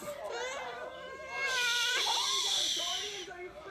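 A drowsy four-month-old baby fussing and crying in short wavering cries, with a louder, harsher cry from about two seconds in.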